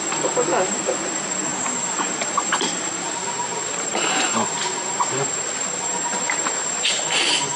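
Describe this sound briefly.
Steady high-pitched insect drone, with scattered small clicks and rustles.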